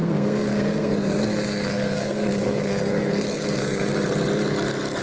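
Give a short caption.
Vintage hydroplane race boats' big-block engines with open exhaust running hard, a loud, steady drone.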